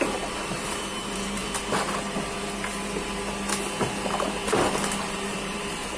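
Scattered clicks and knocks of household things being handled while someone rummages for something, the loudest knock about four and a half seconds in, over a steady electrical hum.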